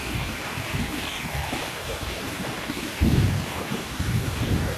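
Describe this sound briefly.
Waterfall heard close up: a steady, loud rush of water falling onto rocks and into its plunge pool.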